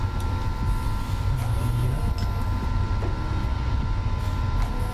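Steady low mechanical rumble with a constant high whine over it, and a few faint light clicks.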